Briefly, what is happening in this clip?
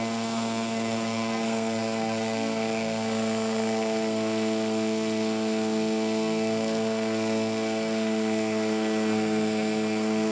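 Zenoah Titan 62 single-cylinder two-stroke petrol engine of a giant-scale RC aerobatic plane running on a ground test run.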